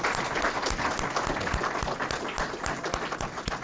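A small audience applauding, individual hand claps standing out. The applause dies down toward the end.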